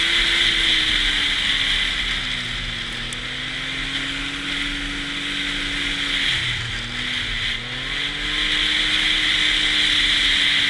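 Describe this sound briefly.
Snowmobile engine running under the rider, its pitch rising and falling several times as the throttle is opened and eased off, over a steady hiss from the track and wind.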